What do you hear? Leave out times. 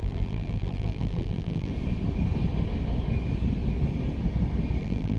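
Air-conditioned coaches of a Rajdhani Express passenger train rolling past close by.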